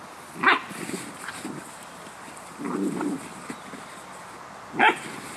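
Spinone Italiano puppies at play: two short, sharp yips, about half a second in and again about four and a half seconds in, with soft low growling between.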